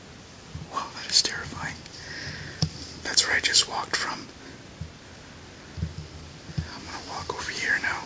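A person whispering, in two short hissy stretches about one and three and a half seconds in.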